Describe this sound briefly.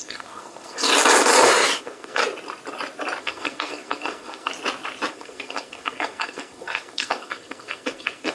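Close-miked eating of instant black bean (jjajang) noodles.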